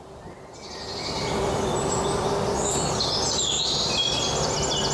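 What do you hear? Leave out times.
Outdoor ambience.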